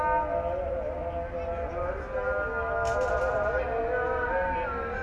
Istanbul, Fener - Molla Aşkı Kültür Parkı - Tea drinker playing backgammon while listening to the Ezan